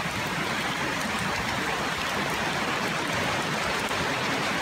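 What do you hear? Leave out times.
Steady hiss of rain falling on woodland foliage, growing gradually louder, with a few light ticks.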